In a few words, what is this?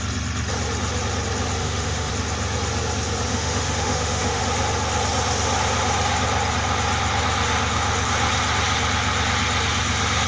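air compressor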